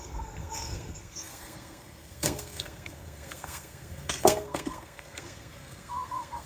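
Small birds chirping in short repeated calls, with a few sharp knocks of raw chickens being handled in a metal basin; the loudest knock, about two-thirds through, leaves a brief metallic ring.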